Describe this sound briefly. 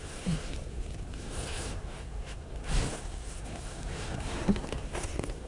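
Leaves and stems rustling and tearing as wild garlic flower stalks are picked and snapped off by hand, with scattered sharp snaps.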